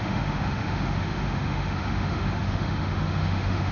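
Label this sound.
truck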